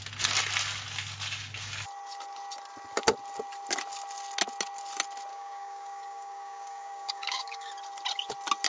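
Newspaper rustling and crinkling as sheets are handled and laid down, followed by scattered sharp crackles and taps of the paper.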